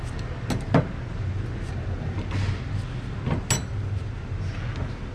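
Steel clutch plates and friction discs from a Ford 10R80 transmission's clutch pack clinking as they are handled and set down on a steel workbench: a few short sharp clinks over a steady low hum.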